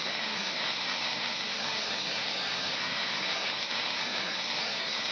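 Steady, loud rushing roar of a large building fire, with the steady hum of a fire engine's motor running underneath.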